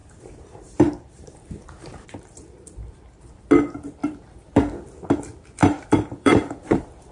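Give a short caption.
A dog eating seaweed soup from a stainless steel bowl: wet slurping and chewing.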